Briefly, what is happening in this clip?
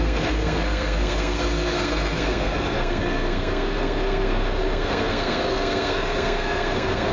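London Midland Class 172 Turbostar diesel multiple unit pulling away under power.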